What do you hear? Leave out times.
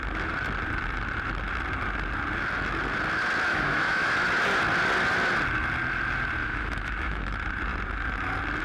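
Sprint-style race car engine running at racing speed, heard onboard the car.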